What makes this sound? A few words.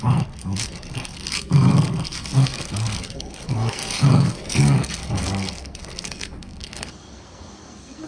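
dog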